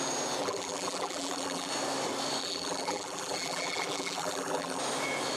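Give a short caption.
Forrest Manufacturing Model 236 vertical bandsaw blade cutting through a thick plastic mat as the traveling table feeds it. The result is a loud, steady rasp with short high-pitched squeals coming and going.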